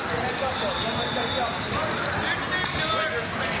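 Hubbub of many overlapping voices, with coaches and spectators calling out around the mats.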